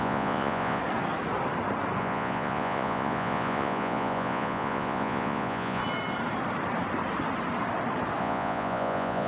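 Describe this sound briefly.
Busy road traffic: a steady rush of passing vehicles and tyre noise.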